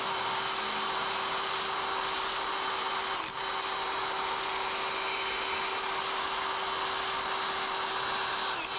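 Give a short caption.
Cordless drill running steadily, spinning a soft abrasive cleaning wheel against the head-gasket surface of a Briggs & Stratton single-cylinder engine block to clean off burnt-on deposits. It is a continuous motor whine with a scrubbing hiss, and it does not let up.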